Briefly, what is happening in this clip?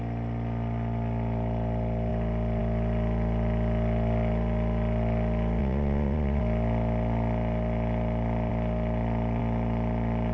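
2017 Honda Civic Si's 1.5-litre turbocharged four-cylinder on a cold start, through a catless front pipe, downpipe and straight-piped exhaust with no muffler or resonator. Just after it fires.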